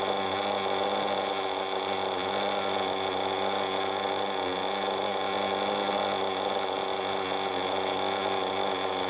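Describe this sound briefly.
Veco .21 two-stroke nitro engine of a Kyosho Baja Body RC buggy running at a steady speed with the car up on a stand and its wheels spinning free. A steady, high-pitched buzz with no revving.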